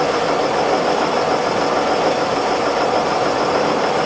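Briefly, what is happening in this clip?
International D1310 truck's engine idling steadily on its own, its idle evened out after the mixtures were retuned, while it is still warming up from a dead cold start.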